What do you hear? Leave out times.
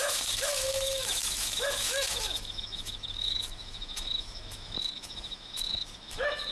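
Night ambience: insects trill steadily at a high pitch.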